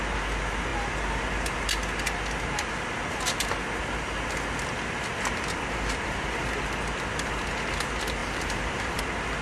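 Steady airliner cabin noise in flight, a dense even rush heaviest at the bottom end. Over it come scattered light clicks and taps as a small metal tin is handled and opened on a tray table.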